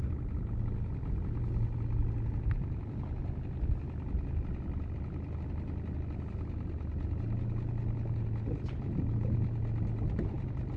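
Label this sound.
outboard motor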